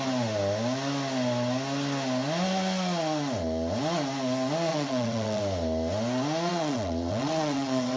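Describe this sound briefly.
A small motor running loud and continuously, its pitch wavering up and down all the time; it starts abruptly.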